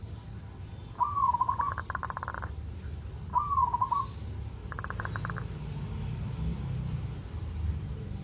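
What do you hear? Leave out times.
Male zebra dove (perkutut) calling.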